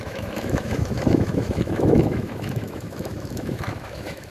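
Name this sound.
voice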